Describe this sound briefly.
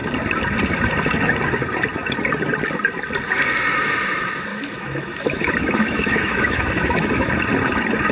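Scuba diver breathing through a regulator underwater.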